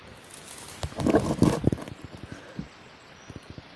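Dry leaf litter and twigs on the forest floor crackling and rustling, a dense burst of crackles about a second in, then a few scattered light clicks.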